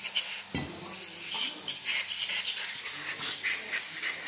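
Metal-on-metal clinking and scraping from hand tools and a spanner working on a truck gearbox, with one sharp knock just under a second in, over a steady hiss.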